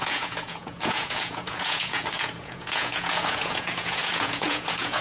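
Clear plastic packaging crinkling and rustling in irregular bursts as it is handled.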